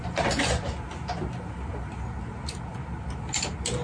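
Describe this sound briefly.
Electric sewing machine stitching patchwork pieces.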